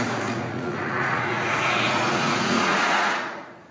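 LiftMaster garage door opener running, its motor humming steadily as the sectional garage door travels along its tracks. The noise stops about three seconds in.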